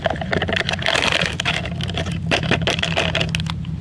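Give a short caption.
Foil drink-mix packets crinkling as they are handled and torn open, and powder shaken into a plastic camp mug.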